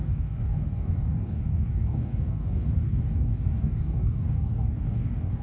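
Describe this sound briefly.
Steady low rumble of a high-speed train heard from inside the passenger carriage.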